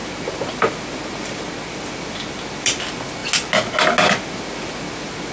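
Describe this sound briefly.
Scissors snipping the tip off a folded satin petal held in tweezers.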